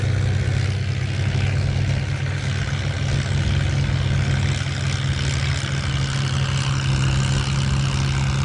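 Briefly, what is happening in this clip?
Antique farm tractor engine idling steadily close by, a low, even drone that neither revs up nor dies down.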